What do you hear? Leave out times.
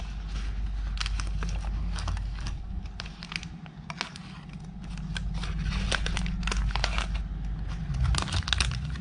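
Aluminium foil and paper wrapper of a Dairy Milk chocolate bar crinkling and tearing as it is peeled open and scrunched by hand, a dense, irregular run of crackles and rustles.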